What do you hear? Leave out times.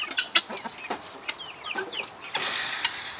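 Backyard chickens clucking and chirping, with many short, high calls scattered throughout.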